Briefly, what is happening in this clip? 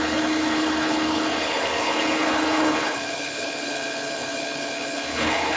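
Milling machine spindle running with an end mill cutting a pocket in a metal block.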